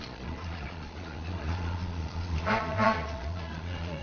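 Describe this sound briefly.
Foden steam wagon under way at walking pace: a steady low rumble from the engine and road wheels.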